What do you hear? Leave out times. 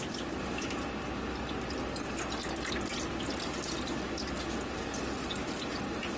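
Liquid dripping and splashing in a sink with a steady trickle beneath, as a large wet-collodion glass plate goes through the fixing stage.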